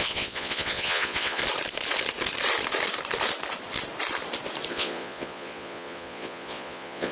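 Foil trading-card packet being torn open and crinkled, a dense crackling for about five seconds, then a few light clicks as the cards are handled.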